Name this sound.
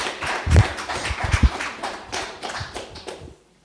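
applause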